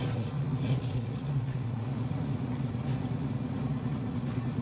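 A 1965 Ford Mustang's engine idling steadily.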